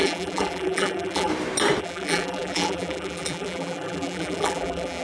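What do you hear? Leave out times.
Hand-tool work on a motorcycle.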